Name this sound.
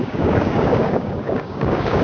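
footsteps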